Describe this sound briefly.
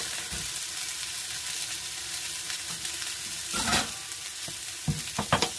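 Potatoes, carrots and mushrooms sizzling in oil in a wok as they are stir-fried with a wooden spoon.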